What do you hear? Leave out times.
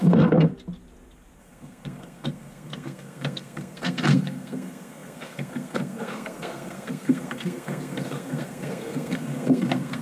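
Scattered clicks, knocks and rubbing as a plastic dishwasher drain hose and a screwdriver are worked at the inlet of a garbage disposal under a sink.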